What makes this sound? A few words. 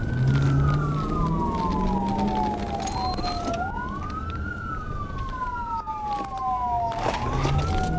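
police siren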